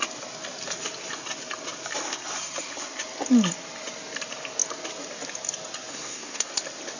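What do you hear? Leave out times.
A person chewing a mouthful of food.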